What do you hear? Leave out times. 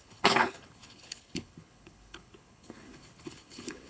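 Irregular small clicks, taps and rustles of gloved hands handling the plastic housing, wires and charging-socket board of a JBL Go 2 speaker.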